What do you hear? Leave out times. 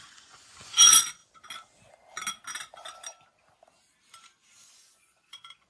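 Metal spoon clinking against a glass bowl.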